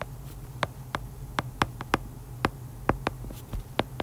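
Stylus tip clicking on a tablet's glass screen while words are handwritten: sharp, irregular taps several times a second over a steady low hum.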